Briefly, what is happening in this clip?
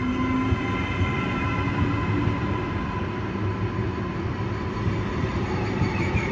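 Electric passenger train moving through the station: the whine of its traction motors.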